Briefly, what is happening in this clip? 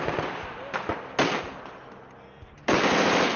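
Bursts of automatic fire from an M2 .50-calibre heavy machine gun.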